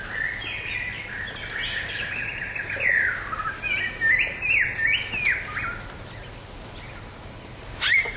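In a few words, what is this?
songbird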